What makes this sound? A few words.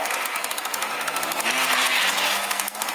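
motorcycle engine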